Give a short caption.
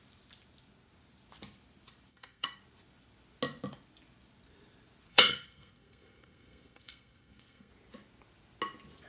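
Kitchen tongs clicking and clacking against a ceramic plate while raw chicken thighs are turned over: a dozen or so short, scattered clicks.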